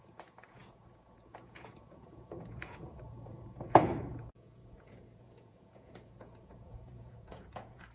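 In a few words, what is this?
drill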